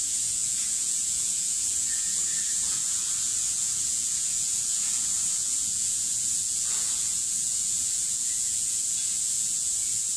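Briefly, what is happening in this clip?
Steady, high-pitched hiss of air from spray-painting equipment, unchanging in level.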